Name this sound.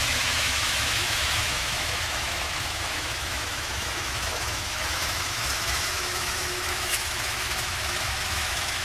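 model train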